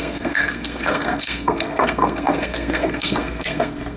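Mealtime eating sounds: chewing and mouth smacks mixed with the clicks of metal chopsticks against food and dishes. They come as a string of short, sharp clicks, two or three a second.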